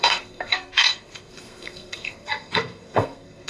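Wooden spoon and glass bowl knocking and scraping as raw chicken livers are tipped into a hot frying pan, a few sharp clicks at the start and again about three seconds in. Near the end the livers begin sizzling in the hot ghee, a steady hiss that starts suddenly.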